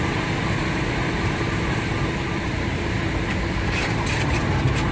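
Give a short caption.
Cessna 172SP's four-cylinder Lycoming engine and propeller running steadily, heard inside the cabin during the landing, slowly getting quieter.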